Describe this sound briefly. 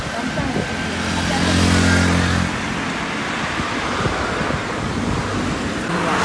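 Highway traffic passing.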